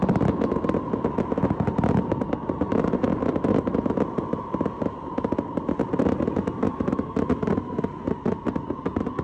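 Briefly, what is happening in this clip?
Fireworks going off without a break.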